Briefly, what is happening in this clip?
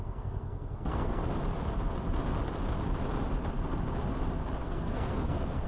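Kawasaki Ninja 650 motorcycle riding at speed, with loud wind rush and low buffeting over the helmet camera's microphone. It starts quieter and swells.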